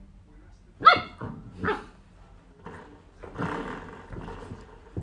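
A puppy barking: a sharp, high yelping bark about half a second in and a shorter bark just after, then a longer, rougher grumbling growl-bark near the end.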